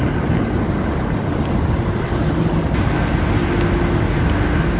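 Steady low rumble of vehicle noise, with a faint steady hum that grows a little clearer about three seconds in.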